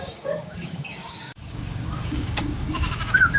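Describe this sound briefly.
A goat held down on the ground for qurban slaughter bleats briefly a couple of times, over a steady low rumble.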